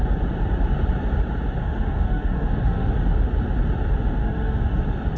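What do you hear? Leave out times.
Steady, loud relaxation noise track: a constant even rush with its weight in the low end, presented as a calming noise that is neither white nor brown noise.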